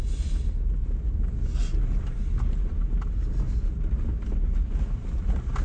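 Car driving on a hill road, heard from inside the cabin: a steady low rumble of engine and road noise, with a brief hiss twice, near the start and about two seconds in.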